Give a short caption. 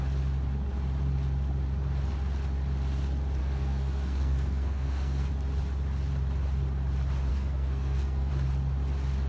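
Small motorboat's engine running steadily at low speed, a constant low drone, with wind buffeting the microphone and water washing past.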